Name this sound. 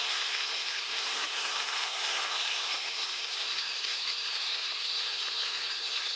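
angle grinder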